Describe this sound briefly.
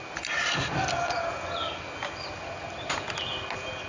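Small plastic and die-cast clicks and taps as fingers handle a toy dump truck model and tilt its dump bed up. There are a few separate sharp clicks.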